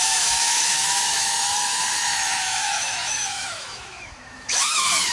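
Small quadcopter drone's propellers whining steadily, then winding down and stopping about three and a half seconds in as it lands. A short loud rush of noise follows near the end.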